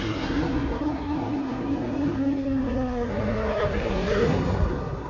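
A motor vehicle engine running with a steady note. Its pitch slides down about three and a half seconds in, a higher note takes over around five seconds, and the sound then fades.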